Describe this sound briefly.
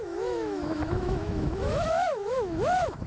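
FPV quadcopter's brushless motors (T-Motor F40) whining close up, the pitch swooping up and down with the throttle.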